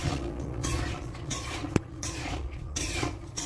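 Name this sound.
stirring in pan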